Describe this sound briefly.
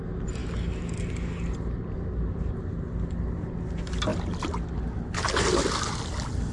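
A boat's motor hums steadily under knocks, scrapes and clicks as a summer flounder is unhooked and laid on a measuring ruler on a boat deck.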